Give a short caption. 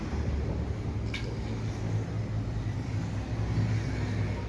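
Road traffic.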